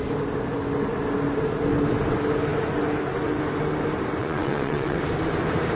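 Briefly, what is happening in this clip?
Truck's diesel engine running under way, heard from inside the cab along with road noise. The sound swells a little.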